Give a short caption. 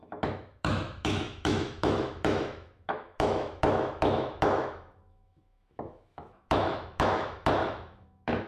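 Claw hammer striking a scrap wood block laid over a glued cherry bowtie key, driving it down into its pocket in a hickory slab.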